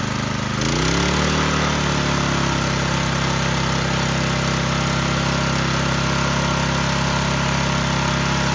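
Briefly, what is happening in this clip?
Small gas engine of a Harbor Freight trash pump running steadily, back in running order after being swamped by floodwater.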